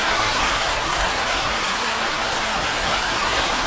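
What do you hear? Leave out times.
Rushing water of a mountain waterfall and its rocky stream, a steady hiss.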